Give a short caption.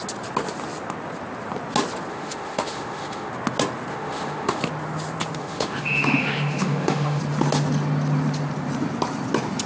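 Tennis balls struck by rackets and bouncing on a hard court.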